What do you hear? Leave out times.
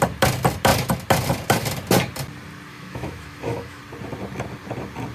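Metal parts clicking and knocking as the saw's electric motor is put back together by hand.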